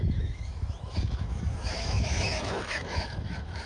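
A brushless-motor Arrma Outcast RC car running across rough grass, with a louder burst of noise about two seconds in lasting about half a second. Wind rumbles on the microphone.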